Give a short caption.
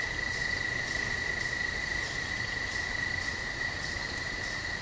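Electric potter's wheel running with a steady high-pitched whine.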